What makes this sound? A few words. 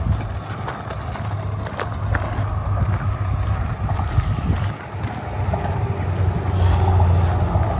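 wind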